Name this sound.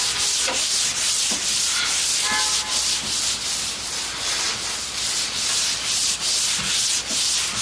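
wiping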